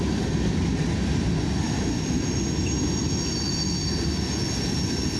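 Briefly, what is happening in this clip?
Freight train of covered hopper cars rolling past close by, its wheels rumbling steadily on the rails.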